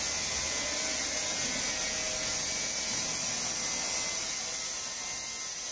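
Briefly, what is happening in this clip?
Rotary rinsing-filling-capping monoblock for 5- and 10-litre bottles running.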